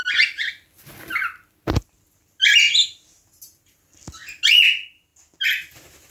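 Cockatiel giving a series of about six short chirping calls, spaced a second or so apart, with one sharp tap about one and a half seconds in.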